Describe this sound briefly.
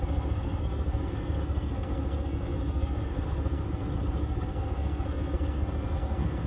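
Heavy diesel engine idling steadily, a constant low drone with no change in revs.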